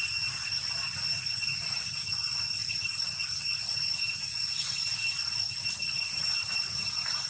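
A steady, high-pitched ringing drone with evenly spaced overtones, unchanging throughout, over a faint low background hum.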